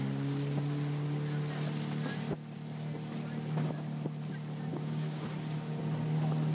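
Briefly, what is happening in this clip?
Outboard motor of a coaching launch running steadily at speed, its pitch shifting slightly a couple of times, over wind and water noise.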